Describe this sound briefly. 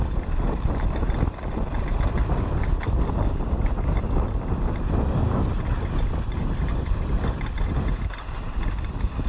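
Wind buffeting the microphone of a bike-mounted action camera, with mountain-bike tyres rolling over loose gravel and dirt on a fast descent and the bike rattling and ticking over the bumps.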